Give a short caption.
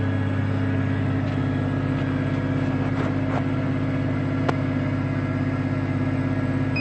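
An 80 W CO2 laser cutter's fans and pumps running with a steady low hum.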